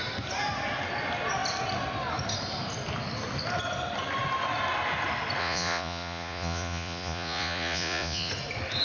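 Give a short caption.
Live sound of a basketball game in a gym: a basketball bouncing on the hardwood court under indistinct players' and spectators' voices echoing in the hall. A few short high-pitched squeaks come through at times.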